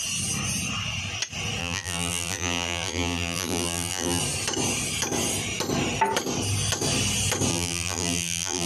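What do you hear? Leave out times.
Light metal clicking and rattling of a steel rod and fingers working cloth into a tractor bearing bore, over a steady high hiss. The cloth packed in behind the bearing pushes it out a little at a time.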